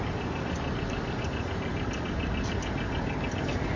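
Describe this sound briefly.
Road traffic at a city intersection: cars and motor scooters passing in a steady hum of engines and tyres.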